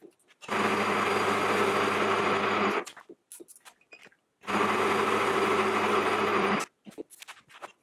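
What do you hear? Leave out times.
Metal lathe running while a carbide insert turns down an aluminium bar.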